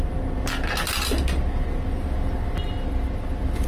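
Steel hand tools clinking and clattering against each other and the wooden floor about a second in, as a sickle is set down and a pair of hedge shears picked up, with a faint metallic ring and a small click near the end.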